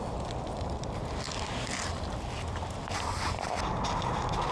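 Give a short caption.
A person and a golden retriever walking on a leash: footsteps and paws scuffing pavement and rustling dry leaves, with a steady low hum of road traffic.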